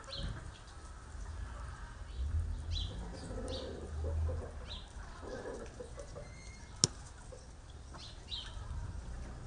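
Birds chirping in the background, several short high calls spread through, over a low steady rumble, with one sharp click about six and a half seconds in.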